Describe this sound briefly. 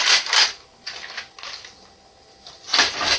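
Plastic clicks and clacks of a Nerf foam-dart blaster being worked and handled.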